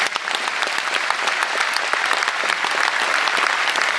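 Concert audience applauding: dense, steady clapping from many hands.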